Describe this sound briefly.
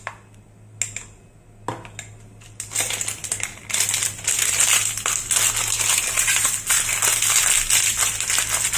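Packaging being handled and crinkled.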